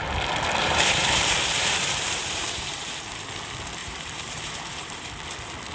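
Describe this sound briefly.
Hot oil in a propane turkey fryer boiling over and flaring as a turkey goes in.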